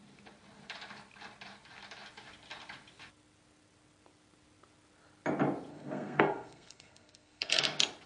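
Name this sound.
hand tools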